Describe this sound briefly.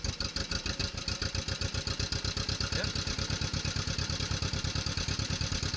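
1955 John Deere 40S two-cylinder tractor engine running while the hand throttle is worked.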